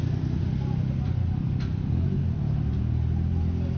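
A motorcycle engine running as the bike rides across and pulls away, a steady low drone over general traffic hum.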